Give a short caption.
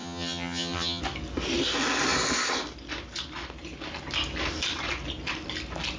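Noodle slurping and wet chewing of saucy bibim ramen.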